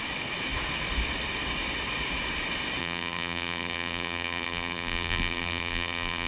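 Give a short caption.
Steady rushing of a fast jungle river tumbling over rocks as white-water rapids.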